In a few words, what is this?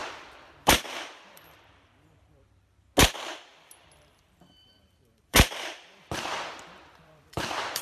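pistol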